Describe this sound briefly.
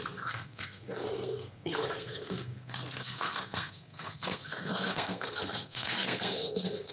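Coloured paper rustling and crinkling in short, irregular scrapes as a strip is folded by hand into an accordion and its creases pressed flat.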